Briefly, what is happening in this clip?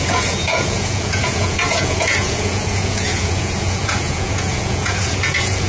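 A metal spatula scrapes and clanks against a large flat iron tawa as rice is tossed and chopped on it. The clanks are sharp and irregular, over a steady sizzle and a low hum.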